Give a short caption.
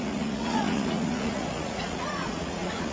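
Log flume lift conveyor running as it carries the boat up the incline.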